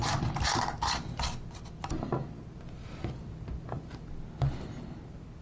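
Handling noises from a small plastic device and its packaging: a quick run of rustles and light clicks for about the first two seconds, then a few isolated faint clicks.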